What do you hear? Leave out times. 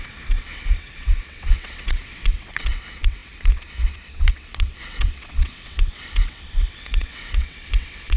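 Running footfalls.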